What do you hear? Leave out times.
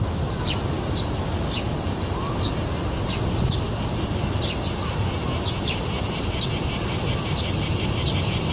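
Steady high-pitched chorus of insects shrilling.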